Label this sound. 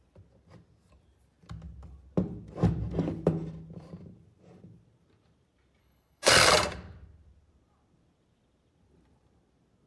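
air compressor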